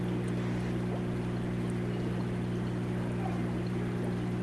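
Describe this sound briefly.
Water pouring steadily into a stingray tank from a filter return, churning the surface, over a steady low hum from the tank's equipment.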